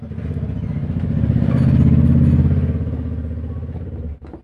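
A motor vehicle's engine passing by, growing louder to a peak about two seconds in and then fading away.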